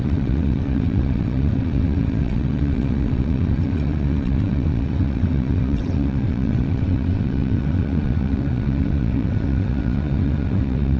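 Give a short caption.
Steady cabin noise inside an Airbus A319 airliner on descent: a low, even rush of engines and airflow with a faint high whine over it.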